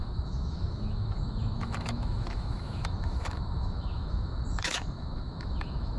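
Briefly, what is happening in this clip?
Canon Rebel T7i DSLR shutter firing.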